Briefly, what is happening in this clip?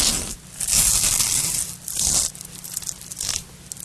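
Knife scraping and cutting through a whole raw fish on a wooden cutting board as it is cleaned.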